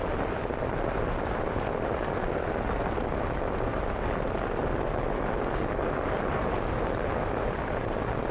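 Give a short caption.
Torrential rain pouring steadily onto wet city streets and pavements: a dense, even hiss of falling water.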